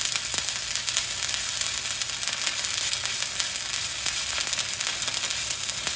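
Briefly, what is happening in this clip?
Stick welding (SMAW) with a 7018 electrode, the rod dragged uphill without weaving.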